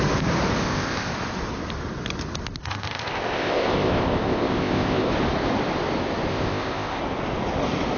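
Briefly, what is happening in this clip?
Ocean surf breaking and washing up the beach, the rush of water swelling and fading in repeated waves.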